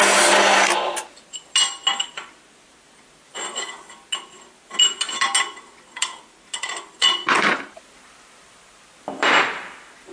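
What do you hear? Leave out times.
Drill press spinning a wire cup brush against a metal flange washer, a steady scrubbing noise over the motor's hum.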